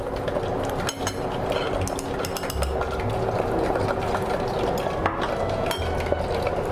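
Hot oil crackling and sizzling in a fondue bourguignonne pot as pieces of meat fry on skewer forks, with a steady stream of small pops.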